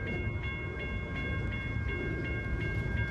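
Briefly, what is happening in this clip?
Freight train rumbling along.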